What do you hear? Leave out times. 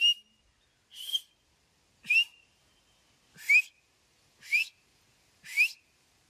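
Person whistling with fingers in the mouth.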